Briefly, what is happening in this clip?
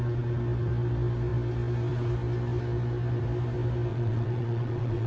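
Steady low electrical hum with a faint hiss: room tone, with no change.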